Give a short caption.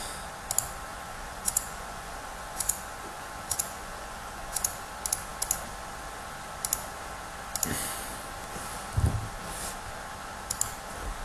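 Computer mouse clicks and a few keyboard keystrokes, short and irregularly spaced, many times over. A steady background hum runs underneath.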